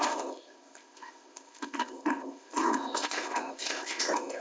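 Plastic parcel wrapping crinkling and rustling in short bursts as it is pulled and cut open with scissors, with small clicks.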